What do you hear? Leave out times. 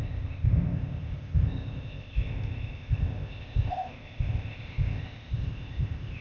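Wind buffeting the microphone.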